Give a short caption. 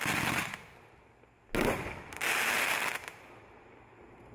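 Consumer aerial firework shells bursting.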